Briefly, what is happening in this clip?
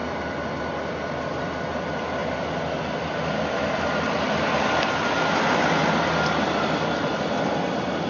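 Diesel locomotive engines running.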